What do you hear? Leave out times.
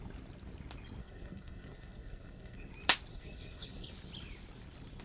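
Large bonfire burning.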